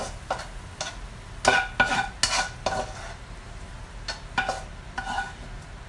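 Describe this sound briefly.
Spatula scraping and knocking against a non-stick wok as stir-fried greens are scraped out into a bowl, in four quick clusters of strokes, each with a short ring from the pan.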